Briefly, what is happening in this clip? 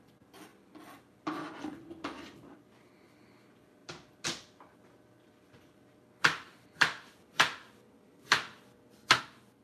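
A kitchen knife scraping sliced strawberries off a plastic cutting board, with soft rustling as they drop into a plastic container.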